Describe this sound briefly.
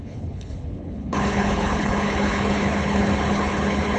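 A heavy engine runs steadily, most likely the crane's engine while it hoists the unit.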